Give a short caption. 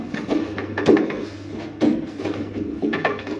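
Irregular taps, knocks and scratches on a plywood stair tread as a hand and a cat's paws play at it from either side, over a steady low hum.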